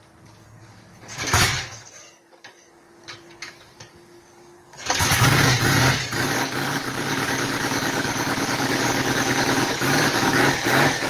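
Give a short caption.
1967 BSA Thunderbolt's 650 cc parallel-twin engine being cold-started with the carburettor tickled: two brief knocks.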